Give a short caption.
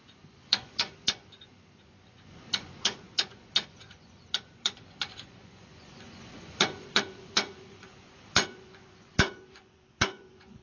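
Hand hammer striking a screwdriver held as a drift against the inner hub nut of a Lokomo 40-ton crane's rear wheel hub, driving the nut tight. Sharp metallic blows come in quick runs of three to six.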